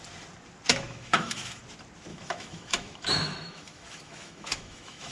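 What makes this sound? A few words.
belt tool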